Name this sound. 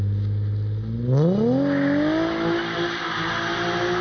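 car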